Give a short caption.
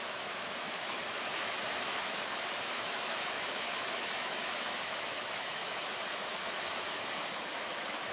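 Steady rushing of surf as waves break and wash in, with no engine or voice standing out.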